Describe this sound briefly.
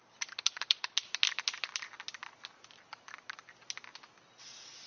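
Aerosol can of Rust-Oleum camo spray paint hissing in bursts as khaki paint is sprayed onto a rifle stock.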